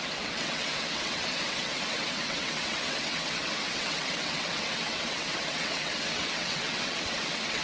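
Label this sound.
stream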